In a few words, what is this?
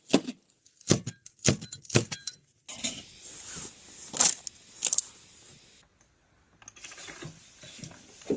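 cleaver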